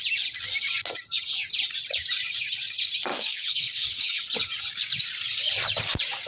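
Many small birds chirping busily in a dense, high-pitched chorus, with a few sharp clicks from dry twigs being handled.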